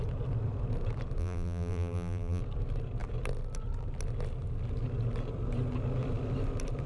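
Steady low rumble of wind and road vibration on a camera mounted rigidly to a moving bicycle, with a few sharp clicks or knocks along the way.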